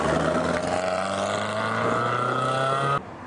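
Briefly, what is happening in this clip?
Ford Escort Mk2 rally cars driven flat out on a stage, the engine note climbing and dropping as the drivers accelerate and lift.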